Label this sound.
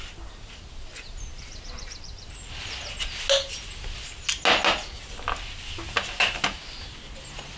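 car parts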